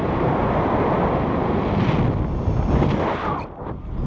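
Loud wind buffeting the pole-mounted action camera's microphone on a tandem paraglider in flight, rushing hard as the wing swings through steep banked turns; it dips briefly near the end before rising again.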